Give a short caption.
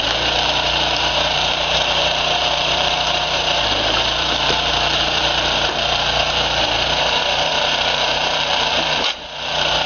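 Homemade firewood splitter running steadily, its motor drive droning as logs are pushed through a star-shaped splitting wedge.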